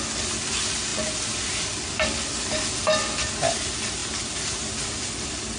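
Mushrooms and leeks sizzling in a hot enameled cast-iron pan as a spatula stirs and scrapes them, with a few short scrapes along the pan. A quick run of louder knocks comes near the end.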